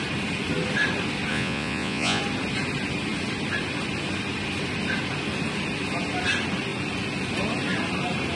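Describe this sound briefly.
Automatic steam-heated mawa (khoa) kettle running: the motorized scraper-stirrer turns through milk being boiled down, with a steady mechanical noise and a few sharp clicks.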